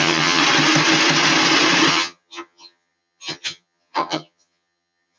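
Electric sewing machine running steadily while stitching a seam, stopping about two seconds in. A few short clicks and rustles follow.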